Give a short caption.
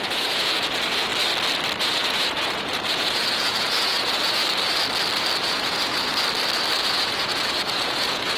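Steady rush of wind on a motorcycle-mounted action camera's microphone, mixed with the noise of the moving motorcycle and its tyres on the road.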